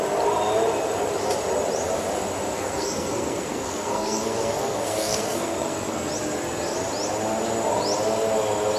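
Outdoor ambience: a steady high insect whine, short falling bird-like chirps repeating about once a second, and a faint wavering pitched sound underneath.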